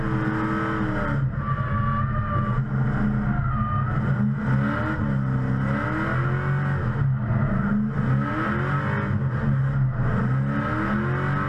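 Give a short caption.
LS2 V8 in a Nissan 350Z heard from inside the cabin, revving up and down again and again under throttle while drifting, with tyre squeal wavering over the engine.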